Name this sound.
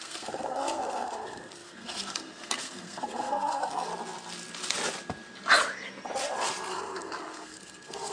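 pet animal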